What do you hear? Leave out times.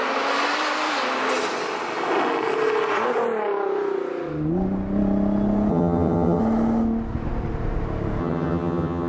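A 2014 Nissan GT-R's twin-turbo V6 accelerating hard.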